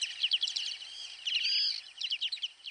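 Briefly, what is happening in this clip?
Birdsong: a dense, continuous run of quick, high chirps and trills, several calls overlapping, over a faint steady hiss.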